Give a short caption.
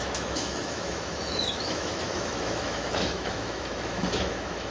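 Mercedes-Benz O345 city bus's diesel engine idling at a standstill.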